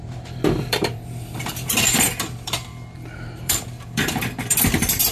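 Clinks, knocks and clatter of kitchen things being handled on a glass-top stove: a glass oil bottle being capped and set down, and utensils against a bowl. Separate knocks come in the first half, with a longer clatter in the second half.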